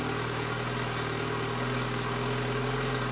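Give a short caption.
Turbocharged Honda B-series LS/VTEC four-cylinder engine catching suddenly and settling into a steady idle on freshly fitted rod bearings. The knocking noise that the new bearings were meant to rule out is still there, so the bearings are not its cause.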